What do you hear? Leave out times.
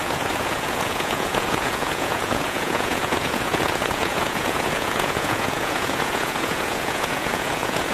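Heavy rain falling steadily: a dense, even hiss of rain with no letup.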